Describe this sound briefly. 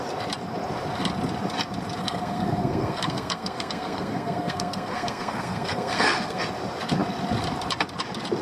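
Small outboard motor running steadily at trolling speed, a constant hum under wind and sea noise, with scattered light clicks.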